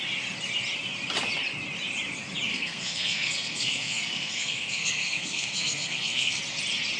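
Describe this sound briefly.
A large flock of American robins calling together in a tree: a dense, unbroken chatter of many overlapping chirps.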